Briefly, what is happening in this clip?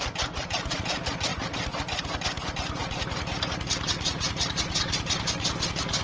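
Miniature home-made chaff cutter running: a small electric motor driving a belted flywheel and blade, with a rapid, even clatter as grass blades are fed in and chopped.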